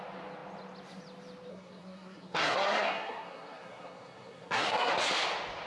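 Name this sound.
gunshot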